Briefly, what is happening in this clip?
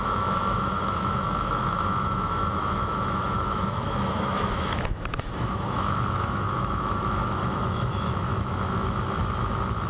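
Motorcycle riding at about 90 km/h on a highway: steady engine and wind noise.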